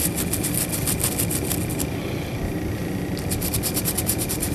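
Toothbrush bristles scrubbing a small Glock slide part in quick back-and-forth strokes, about seven or eight a second. The strokes come in two spells with a pause of about a second and a half between them.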